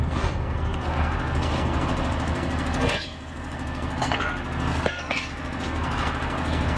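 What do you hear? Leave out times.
Tow truck engine running steadily, with several sharp knocks over it.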